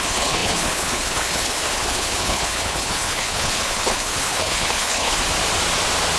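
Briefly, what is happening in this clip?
Steady rushing of a small waterfall and forest stream, an even hiss that holds without change.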